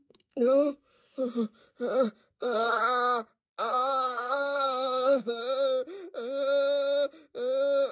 Woman moaning in pain